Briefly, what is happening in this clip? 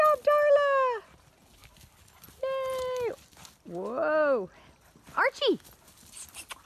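Puppies yipping and barking while play-wrestling: a handful of short, high-pitched calls with pauses between them, some held briefly and some sharply rising and falling.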